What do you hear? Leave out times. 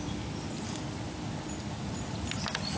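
Whitetail deer walking through dry leaves and brush: faint, scattered rustling steps.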